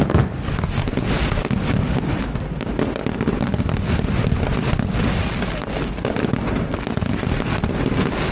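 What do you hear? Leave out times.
A fireworks display firing continuously: a dense run of bangs and crackle.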